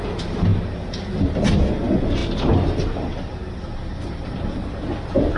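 Steady low rumble of an ICE high-speed train running, heard from inside the passenger carriage, with a handful of short knocks and bumps scattered through it.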